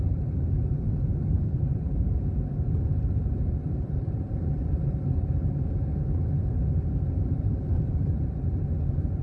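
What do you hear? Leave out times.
Steady low rumble of a moving car heard from inside its cabin: engine and tyre noise while driving at town speed.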